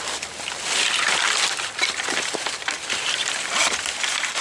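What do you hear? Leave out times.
Dry leaf litter and cut branches rustling and crackling as they are stepped on and handled, in two long busy stretches, with about three sharp snaps of dry wood.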